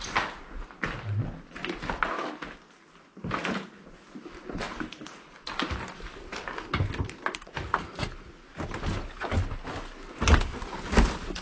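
Footsteps of people walking over a hard floor: irregular steps, scuffs and knocks, with one heavier knock a little past the middle.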